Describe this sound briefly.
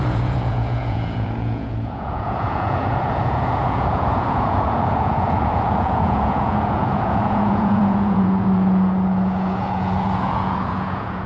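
Road traffic passing on a main road.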